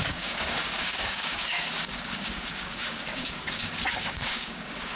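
Rustling of a waterproof Merrell rain jacket and rain trousers as they are pulled on and adjusted, with a few short clicks and knocks of handling.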